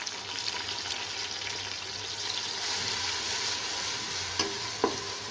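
Browned onions, chopped tomato and ginger-garlic-green chilli paste sizzling in hot oil in a metal pot while a metal spoon stirs them. The spoon knocks sharply against the pot twice near the end.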